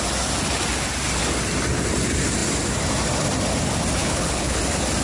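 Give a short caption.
Small bay waves breaking and washing up over a sand-and-shell beach, a steady wash of surf with gentle swells as each wave comes in.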